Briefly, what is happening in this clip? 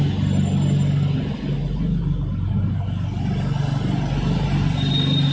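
A steady, low engine-like rumble with a droning hum.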